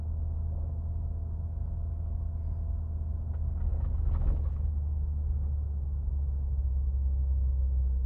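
Steady low rumble inside the cab of a 1991 Toyota Hilux YN85R pickup under way: its 1.8-litre four-cylinder engine and road noise. A brief louder noise about four and a half seconds in.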